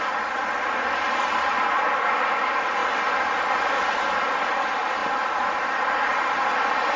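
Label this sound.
road traffic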